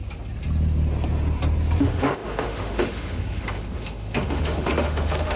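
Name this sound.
bulldozer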